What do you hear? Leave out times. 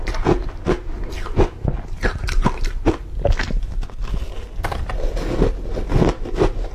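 Close-miked biting and chewing of frozen shaved ice topped with matcha and milk powder.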